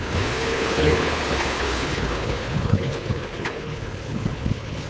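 A Mazda MX5's four-cylinder engine as the car drives in and pulls up, tyres rolling on asphalt. The engine note is loudest about a second in and eases off as the car slows to a stop.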